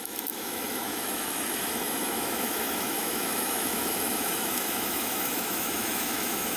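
Handheld butane torch burning at full flame against charcoal, a steady hiss.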